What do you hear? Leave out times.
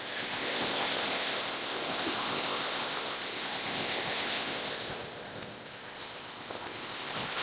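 Small sea waves washing against a rocky shore.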